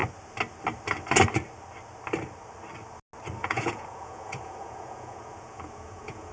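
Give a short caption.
Drain inspection camera rig being pushed along a storm water pipe.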